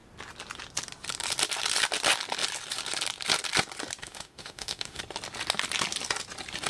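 Foil wrapper of a Select Draft Picks trading-card pack being torn open and crinkled in the hands: a dense crackle of foil starting about half a second in and going on for several seconds.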